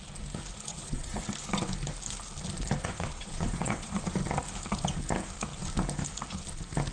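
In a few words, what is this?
slime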